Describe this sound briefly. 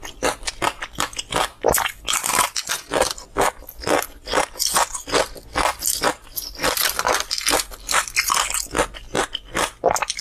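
Close-miked crunching of thin ice being bitten and chewed: a dense, irregular run of crisp crunches.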